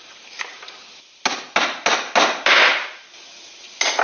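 Five sharp wooden knocks in quick succession, a few tenths of a second apart, as a straight-edge board and clamp are set onto a 2x6 tongue-and-groove plank.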